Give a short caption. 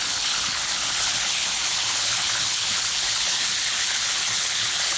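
Marinated Bombay duck (bombil) fish sizzling in hot oil in a kadhai, just added to the tempering: a loud, even hiss with an occasional faint tick.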